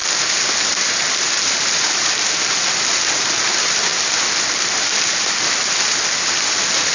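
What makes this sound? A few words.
hiss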